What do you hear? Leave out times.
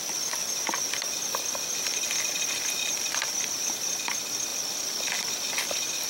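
Steady high-pitched buzz of insects calling, with a few sharp clicks.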